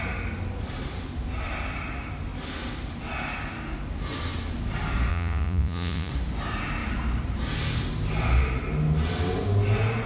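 A man breathing deeply in and out through his nose, a steady rhythm of hissing inhales and exhales: slow cool-down breathing after a workout.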